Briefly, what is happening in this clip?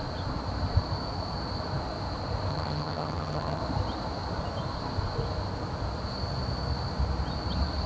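Outdoor night ambience: a steady high-pitched insect trill over a low, continuous background rumble, with a few faint short chirps scattered through.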